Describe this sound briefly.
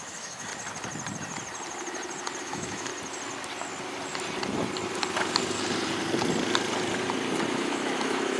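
A distant engine drone, growing gradually louder over a steady outdoor hiss.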